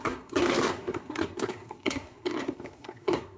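Irregular clattering and rattling of hard objects being handled while feeding a hamster, a quick run of sharp clicks with the loudest, densest rattle about half a second in.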